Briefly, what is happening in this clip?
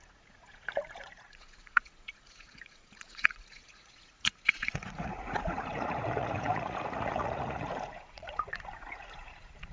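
Water sloshing and gurgling around a camera in its waterproof housing as a swimmer moves it under and at the surface, with sharp clicks and splashes.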